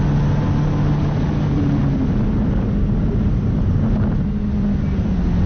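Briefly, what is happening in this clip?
Opel Kadett GT/E historic race car's engine heard from inside the cabin, running hard at racing speed: the pitch climbs as it revs out and steps down at each gear change, with some easing and recovery as it goes through corners.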